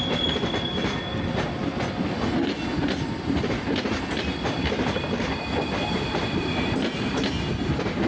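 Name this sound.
passenger train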